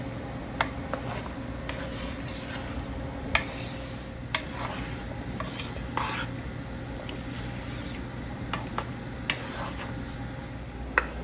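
Wooden spoon tossing a chopped nopal cactus salad in a bamboo bowl: soft rustling of the vegetables, broken by scattered sharp knocks of wood on wood, over a steady low hum.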